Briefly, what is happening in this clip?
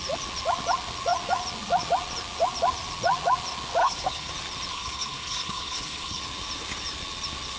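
Night-time bush ambience.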